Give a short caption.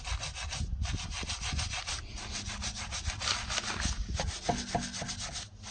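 Stiff wheel brush scrubbing a Volvo aluminium wheel wet with wheel cleaner.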